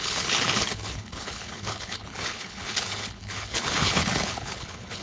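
Thin clear plastic bag crinkling and rustling as hands handle it and work an action figure out of it, with irregular crackles throughout.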